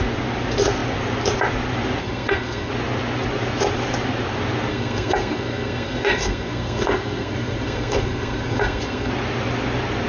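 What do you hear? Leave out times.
Chef's knife chopping red onion on a wooden cutting board: about fifteen irregular knocks of the blade on the board.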